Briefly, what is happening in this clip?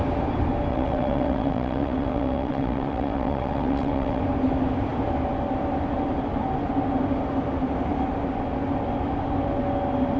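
Onboard running sound of a JR East E217 series EMU motor car, which has a Mitsubishi GTO inverter and MT73 traction motors. The train runs at a fairly steady speed: a steady motor and gear whine sounds over wheel-on-rail rumble.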